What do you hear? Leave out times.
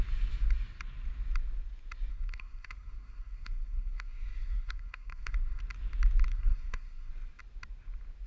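Skis running over snow: a scraping hiss of the edges with many small clicks and crackles, swelling now and then, over a steady low wind rumble on the helmet camera's microphone.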